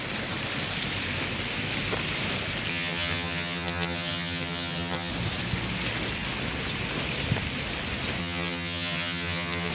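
Steady outdoor hiss with a low rumble underneath and a few faint clicks scattered through it.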